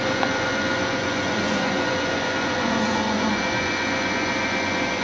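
Steady electrical hum with a hiss, unchanging throughout, with one faint click about half a second in.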